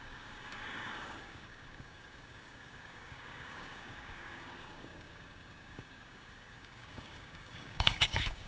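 Yamaha FZ-07 motorcycle ridden at low speed, its parallel-twin engine muffled under steady wind noise on the microphone as the bike slows to a stop behind traffic. About eight seconds in, a sudden run of loud, uneven knocks and gusts hits the microphone.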